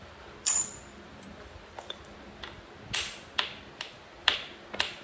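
Hand-held hammer striking and rubbing the edge of a chert flake during flintknapping: a series of sharp stone-on-stone clicks and taps, about two a second, a few louder ones ringing briefly.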